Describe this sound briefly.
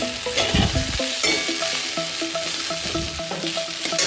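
Chopped vegetables and soya chunks frying and sizzling in a metal kadai, stirred and scraped with a metal spatula in repeated strokes.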